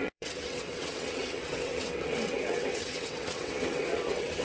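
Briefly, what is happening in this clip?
HO-scale AFX slot cars running on plastic slot track, their small electric motors whirring steadily with a rattly edge.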